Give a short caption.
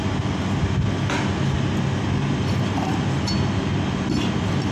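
Aluminium lever citrus press being worked by hand: scattered clicks, knocks and a short scrape as citrus halves go in and the press cone comes down on them. A steady background hum runs underneath.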